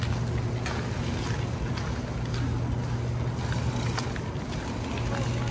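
Snowstorm city-street ambience: a steady low hum under a wash of noise, with scattered soft footsteps on the wet, slushy sidewalk.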